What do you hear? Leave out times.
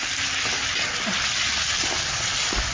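Vegetables and turkey kielbasa sizzling steadily in a cast iron skillet over a campfire, with scattered small pops.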